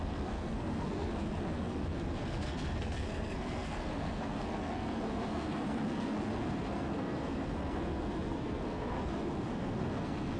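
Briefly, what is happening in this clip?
Freight train rolling steadily past, loud: the continuous rumble of the freight cars' steel wheels on the rails.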